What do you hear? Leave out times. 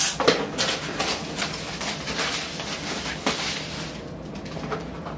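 A small cardboard box being slit open with a utility knife and unpacked by hand: cardboard and tape scraping and rustling, with scattered clicks and knocks on the tabletop and a few short hissy scrapes.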